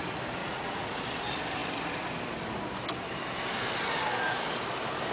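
Steady engine and road noise heard from inside a small car moving through dense city traffic, with motorcycles passing close by. A single sharp click about three seconds in.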